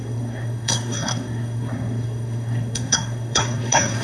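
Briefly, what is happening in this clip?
Metal fork clinking against a small ceramic bowl while prodding and lifting rehydrated potato slices: scattered sharp taps.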